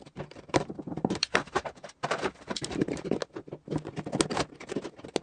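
A snap-off utility knife blade cutting a circular hole through a plastic food container lid, giving a run of irregular scratchy scrapes and clicks as the blade saws and snaps through the plastic.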